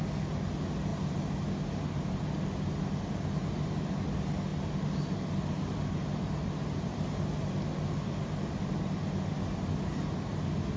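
Steady low hum of electric fans and air conditioning running, with no change in level.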